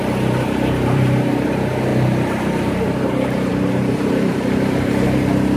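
Small tour boat's engine running steadily under way, a constant low drone, with the rush of water and wind against the hull.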